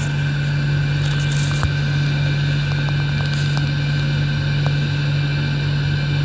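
A steady low hum with a few faint clicks over it; one sharper click comes a little over one and a half seconds in.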